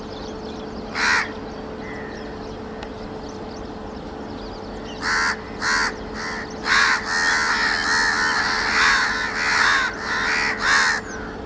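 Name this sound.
crow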